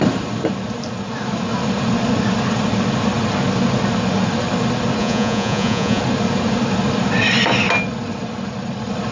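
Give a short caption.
A few light clinks and knocks of a mug and kitchenware handled on a counter.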